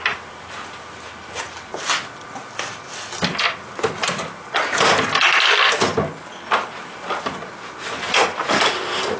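Wooden desk being tipped over and set down onto a wheeled furniture dolly: scattered knocks and bumps of wood, with a longer scraping clatter about four and a half seconds in and a few more knocks near the end.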